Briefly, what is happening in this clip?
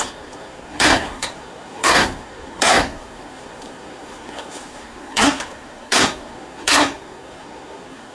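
Claw hammer striking a junk stereo over and over: some two dozen sharp blows at irregular intervals, now and then in quick pairs, each with a brief rattling ring.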